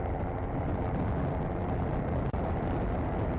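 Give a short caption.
Quik GT450 flexwing microlight's Rotax 912 engine and propeller running at take-off power through the ground roll and climb-out, with heavy wind rush over the microphone. The sound is loud and steady.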